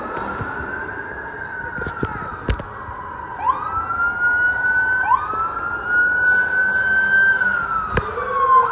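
Emergency vehicle sirens wailing, slowly rising, holding and falling in overlapping sweeps, switching to a fast yelp near the end. A couple of sharp clacks cut through.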